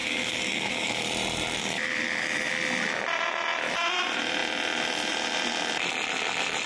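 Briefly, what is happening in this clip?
AC TIG welding arc on aluminium: a steady, high electric buzz from the torch as fittings are welded onto an aluminium radiator. The buzz comes in several stretches.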